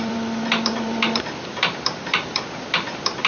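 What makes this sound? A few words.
wall clock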